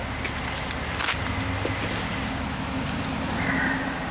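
A steady low mechanical hum, like a motor running, with a few short knocks and clicks over it. The sharpest knock comes about a second in and another near the end.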